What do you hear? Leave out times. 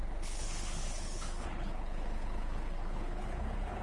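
Scania OmniCity bus heard from inside the saloon, its engine running with a low rumble that swells a few times as it pulls along.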